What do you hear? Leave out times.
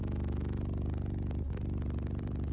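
Four 18-inch Fi NEO4 subwoofers on an 8,000-watt amp playing a 24 Hz test tone inside a vehicle: a steady, loud, buzzy low drone, with wind-like air rushing from the box port.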